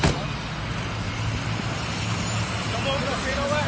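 A vehicle engine running low and steady under outdoor background noise, with one sharp click shortly after the start and a faint distant voice near the end.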